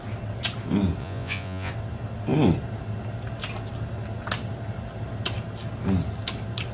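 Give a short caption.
Close-up eating noises of fried chicken wings being eaten: a string of sharp wet lip smacks and finger-licking clicks, with four short falling 'mm' moans.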